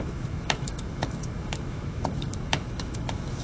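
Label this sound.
clicks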